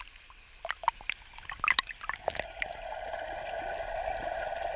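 Underwater sound picked up by a GoPro Hero4 in its waterproof housing: a flurry of sharp bubble pops and clicks for the first couple of seconds, then a steady, muffled underwater hiss.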